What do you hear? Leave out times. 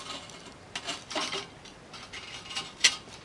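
Metal tongs and sticks of firewood clinking and knocking against a small titanium wood-burning stove as wood is pushed into its firebox: scattered sharp clicks in small clusters, a few of them louder, with quiet gaps between.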